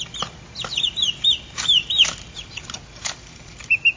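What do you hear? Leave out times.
Barred Rock chicks peeping nonstop, a fast stream of short, high chirps from several birds at once, with scattered light taps of beaks pecking at a plastic feeder.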